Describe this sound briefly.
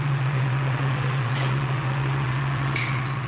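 An engine idling with a steady low hum, with a few sharp metal clanks and knocks from work on the truck chassis.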